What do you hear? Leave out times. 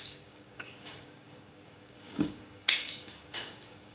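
Scissors snipping through a disposable diaper's crinkly plastic.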